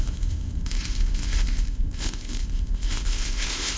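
Paper burger wrapper crinkling in the hands in several short bursts as the burger is eaten, over a steady low hum.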